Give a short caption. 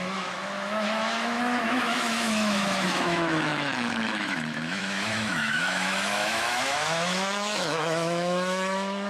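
Several rally cars in turn driving hard through a tarmac bend: their engines rev up and drop back in pitch through the gear changes as each one passes, with tyre squeal.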